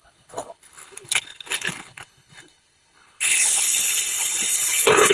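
Sliced bitter gourd hitting hot oil in an aluminium kadai and starting to sizzle suddenly about three and a half seconds in, after a few faint handling knocks. A brief louder clatter comes near the end over the steady sizzle.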